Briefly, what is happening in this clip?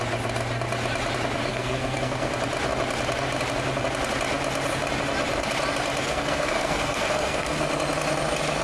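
Caterpillar diesel engine of a Peterbilt pulling semi running hard under load, dragging a weight-transfer sled.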